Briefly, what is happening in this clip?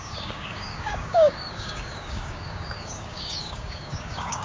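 Six-week-old puppies whimpering and yipping.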